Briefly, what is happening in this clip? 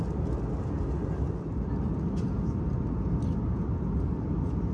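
Steady cabin noise of an Airbus A321neo in cruise: an even rush of airflow and engine noise, strongest in the low range, with a faint steady hum and a few faint clicks.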